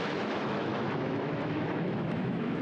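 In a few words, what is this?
aircraft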